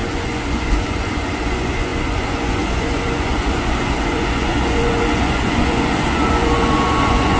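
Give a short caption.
FS E.652 electric locomotive moving slowly past at close range.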